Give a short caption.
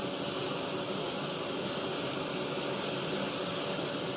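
Engines of a turboprop military cargo plane running steadily, a loud whine over a noise of propeller wash, changing suddenly in level a few times where the footage is cut.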